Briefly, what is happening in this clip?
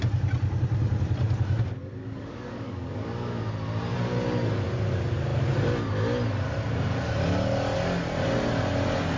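Side-by-side UTV engines running and revving over rough trail, their pitch rising and falling with the throttle.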